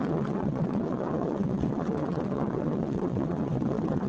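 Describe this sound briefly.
Steady, loud rushing noise of wind and breaking surf, unchanging throughout, with no bird calls standing out.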